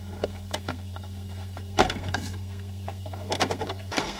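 Clicks and knocks of a lead being plugged into a small plastic portable TV and the set being handled and turned round, with one sharp knock about two seconds in. Underneath is a steady low hum that cuts off about four seconds in.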